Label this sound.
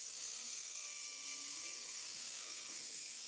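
power tool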